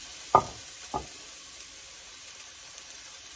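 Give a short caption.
Chopped shallot, celery and garlic sizzling in olive oil in a skillet.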